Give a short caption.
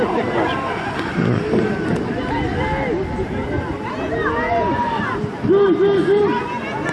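Many overlapping voices of players and spectators shouting and calling across a rugby pitch, with no single clear speaker.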